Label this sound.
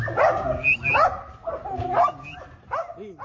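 dog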